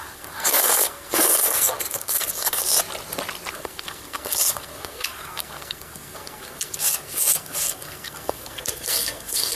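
A person eating close to the microphone. Two loud crunching bursts come about a second in, then scattered small clicks and smacks of chewing.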